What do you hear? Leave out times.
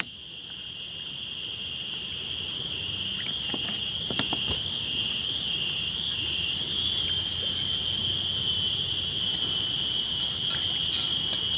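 Loud, steady chorus of forest insects: a high-pitched drone at several pitches at once.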